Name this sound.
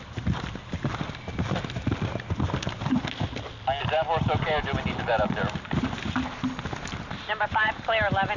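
horse hooves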